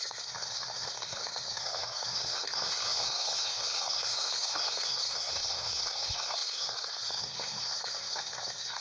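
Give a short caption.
Traíra pieces frying in hot oil in a plow-disc pan over a wood fire.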